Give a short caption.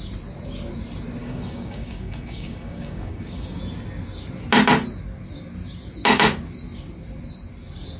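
Four sharp clicks.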